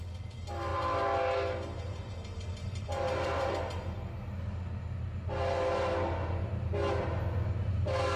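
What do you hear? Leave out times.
Approaching Florida East Coast Railway freight train led by GE ES44C4 diesel locomotives. Its multi-chime air horn sounds a long series of long and short blasts for the grade crossings, getting louder as it nears. Under it is a steady diesel rumble that rises, and a grade-crossing bell rings.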